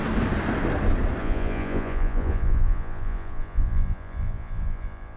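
Freight train of tank cars and a covered hopper rolling past, its wheels clattering over the rail joints. The noise fades once the last car has gone by, about two seconds in, leaving a low rumble and a few faint, thin, steady high tones.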